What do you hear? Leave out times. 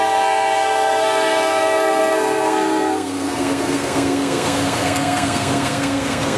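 CSX diesel freight locomotive's air horn sounding a chord in three blasts, long, short, long, over the growing rumble of the approaching diesels: a grade-crossing warning.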